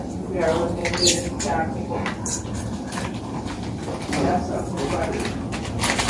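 A faint voice saying a few short words now and then, with soft scattered clicks and taps.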